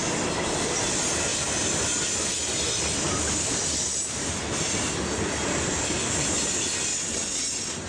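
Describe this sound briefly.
Freight train cars rolling past close by on a curve: a steady rumble and clatter of steel wheels on rail.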